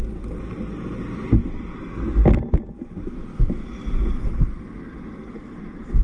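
Road traffic passing on a city street, with low rumbling gusts of wind on the microphone and one sharp knock about two seconds in.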